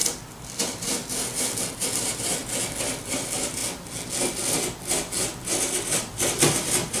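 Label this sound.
box cutter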